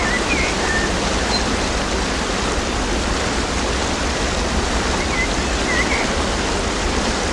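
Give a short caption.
Steady rushing of running water, with a few faint high chirps over it.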